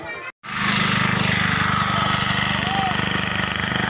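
An engine running steadily close by, with a fast, even pulse and a low hum. It comes in loud after a brief silence about half a second in. A short chirp rises and falls about three seconds in.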